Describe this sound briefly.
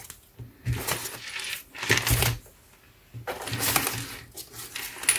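A handmade junk journal handled and flipped through: scattered clicks and clinks as its tassel charm of cowrie shells and metal beads is moved, and the thick bundle of paper, card and fabric pages turned and fanned, rustling in flurries.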